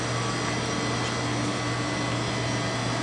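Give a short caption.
A steady low hum and rumble.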